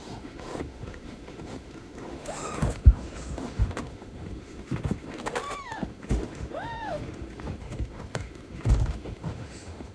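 Young kitten mewing three times, short high calls that rise and fall in pitch, among soft rustling and a few light thumps.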